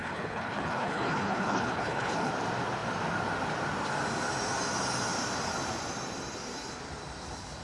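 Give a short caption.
Duewag GT10NC-DU articulated tram approaching and passing on its track.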